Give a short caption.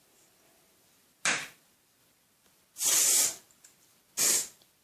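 Aerosol hairspray can sprayed in about eight short hissing bursts.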